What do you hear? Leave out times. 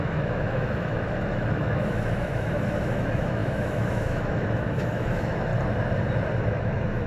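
MTR M-train electric multiple unit running through a tunnel: a steady rumble of wheels and motors heard from inside the carriage.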